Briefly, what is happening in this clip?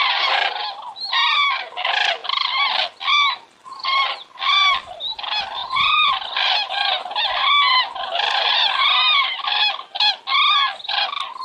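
A flock of common cranes calling in flight, many trumpeting calls overlapping almost without pause.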